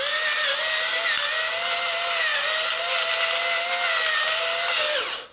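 Electric pepper mill's small motor running as it grinds pepper: a steady whine for about five seconds that cuts off shortly before the end.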